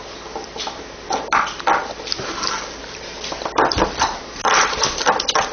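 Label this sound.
toy figures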